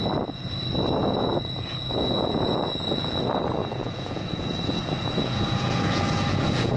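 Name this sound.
locomotive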